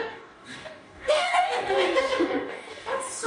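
Women laughing and chattering excitedly, with a short lull about half a second in before the laughter and talk pick up again.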